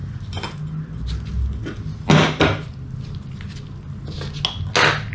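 Knocks and clunks of the Bosch starter's metal housing parts being handled and set down on a metal-topped workbench: two loud knocks a little over one and a half seconds in and another about four and a half seconds in, over a steady low hum.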